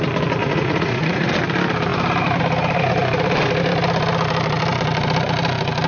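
Junior dragster's small single-cylinder engine idling close by, a fast, even chatter, until it cuts off just before the end.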